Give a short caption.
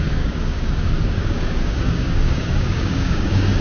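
Steady low rumble of road traffic, with vehicle engines running and passing.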